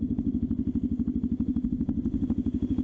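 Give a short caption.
Off-road trail motorcycle engine running steadily under way on a rough dirt track, with rattling and clatter from the bike over the ruts.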